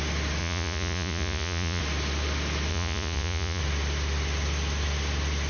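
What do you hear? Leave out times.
Steady low drone of a standing diesel passenger train's engine idling.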